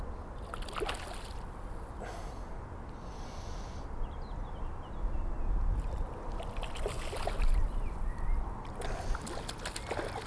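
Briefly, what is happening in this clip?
Lake water lapping and splashing close to the microphone over a steady low rumble.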